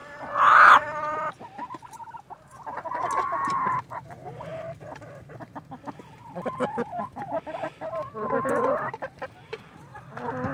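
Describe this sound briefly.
Backyard chickens clucking and calling on and off as they feed together.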